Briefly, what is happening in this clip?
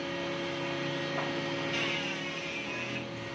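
Combination woodworking machine's jointer running, its motor giving a steady hum. Under the hum, the spinning cutterhead planes a wooden board pushed across the bed, making a rasping cutting noise that swells and fades as the board passes over.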